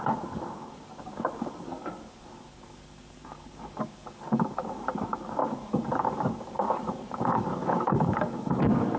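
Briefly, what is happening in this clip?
Irregular clattering of knocks, scrapes and thumps, in two busy stretches, with a few sharp loud knocks standing out. A low steady hum comes first, before the clatter begins.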